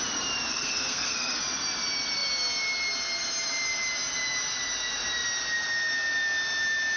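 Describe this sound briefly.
General Electric F110-GE-100 turbofan on a test stand, throttled back after a full-afterburner run: the roar dies away and the turbine whine falls and settles at a steady pitch.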